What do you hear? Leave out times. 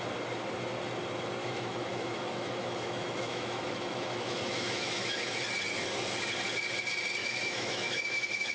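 Band saw running with its blade cutting through a thick block of glued-up maple, a steady machine noise.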